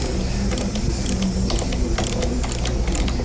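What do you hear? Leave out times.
Ratcheting service-valve wrench clicking in quick runs as it turns an air conditioner's refrigerant service valve.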